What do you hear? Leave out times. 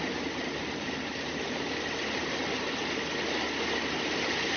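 Heavy rain beating on a car's roof and windshield while driving through a downpour, mixed with tyres spraying through water on the road; a loud, steady rush.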